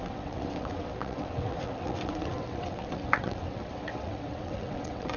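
Wooden spoon stirring a thick glue-and-activator slime mixture in a bowl: faint, irregular taps and clicks of the spoon against the bowl, with one sharper tap a little past halfway.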